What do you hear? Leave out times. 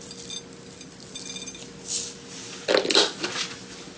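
Metal kitchen tongs clicking lightly against a ceramic plate as pieces of spicy marinated crab are set down, a scatter of small ticks.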